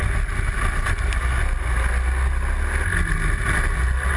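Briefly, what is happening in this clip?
Rotax Senior Max 125 cc two-stroke kart engine heard from onboard at racing speed, its pitch rising and falling several times as it accelerates out of corners and slows into them.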